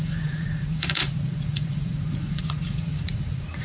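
Clear acrylic stamp block tapping down onto watercolour paper: one sharp click about a second in, then a few faint ticks, over a faint steady low hum.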